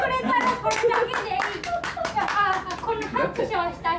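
A small audience clapping, scattered claps mixed with people's voices and laughter.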